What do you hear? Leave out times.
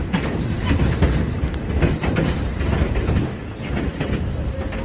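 Open-air passenger car of a train rolling along the track: a steady low rumble with irregular clicks and rattles from the wheels and the car.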